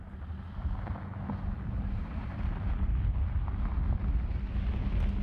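Steady low vehicle rumble mixed with wind noise, growing gradually louder.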